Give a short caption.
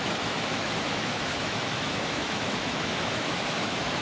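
Water of a small rocky waterfall cascading over rock ledges into a pool, a steady, even rushing.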